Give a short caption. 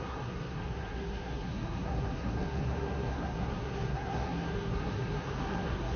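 Helicopter turbine and rotor noise, loud and steady.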